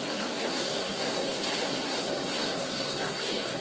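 Construction machinery engine running steadily, a constant drone with a low hum beneath a wash of noise.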